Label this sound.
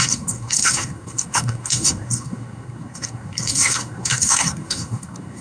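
rustling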